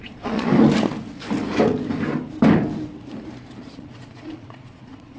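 Hard knocks and clatter of a Chevy Volt battery module being handled and tipped up by its plastic top frame: four knocks about a second apart, the last one loudest, then it goes quiet.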